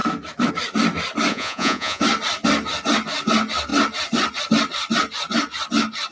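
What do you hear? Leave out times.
Brass-backed backsaw cutting a tenon in wood clamped upright in a vise.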